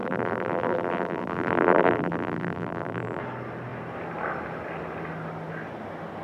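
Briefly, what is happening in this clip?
A single-engine piston warbird flying over, its propeller engine droning steadily.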